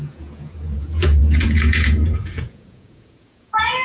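Computer keyboard typing: a quick run of keystrokes about a second in, lasting about a second and a half, entering a terminal command.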